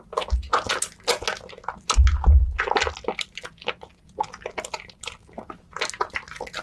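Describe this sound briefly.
A wet, soaked bar of lavender soap being rubbed and squeezed into lather: a steady run of wet squishing and crackling foam.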